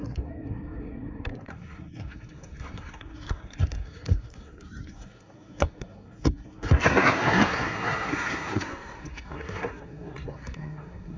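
Sea-Doo Fish Pro engine running with a steady low hum and scattered knocks and bumps, then a loud splash of water about six and a half seconds in that rushes on for a few seconds before the hum is left again.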